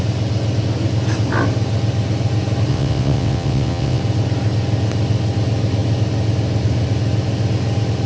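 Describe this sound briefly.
Steady low hum of the 3D printer's cooling fans running.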